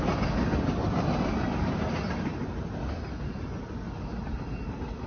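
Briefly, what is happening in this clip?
Mixed freight train rolling past close by.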